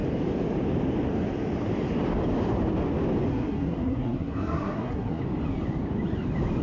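Ocean surf washing up on a sand beach in a steady rush, with wind buffeting the microphone.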